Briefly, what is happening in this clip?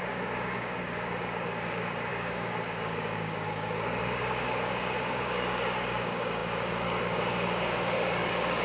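JCB backhoe loader's diesel engine running as the front loader bucket pushes soil, growing steadily louder.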